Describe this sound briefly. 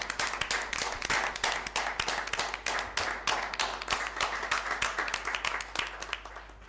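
Small group applauding.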